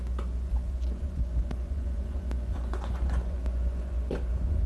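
Scattered light clicks and taps of small plastic parts being handled as a toy surprise egg is opened, with one louder click about four seconds in, over a steady low hum.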